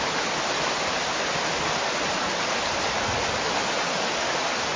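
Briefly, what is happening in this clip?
Shallow rocky stream rushing over and around boulders, a steady rush of running water.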